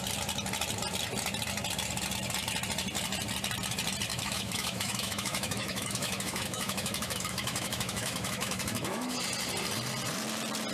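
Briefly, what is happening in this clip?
Drag-racing cars' engines at the starting line over a steady idling drone.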